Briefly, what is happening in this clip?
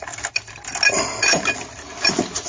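Metal clinks, scrapes and knocks as a metal engine mount bracket is worked loose and pulled out past the timing belt and engine parts.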